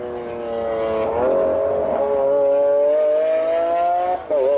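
A supercar's engine pulling under acceleration, its pitch climbing steadily for about three seconds, then dipping for a moment near the end before holding high again.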